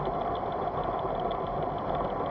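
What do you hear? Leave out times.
Miniature live-steam locomotive (a Polly V) running along the track: a steady, fast chuffing of exhaust beats mixed with the running noise of the engine.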